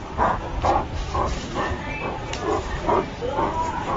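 Landseer dog growling in short bursts, about three a second, while tugging on a rope toy.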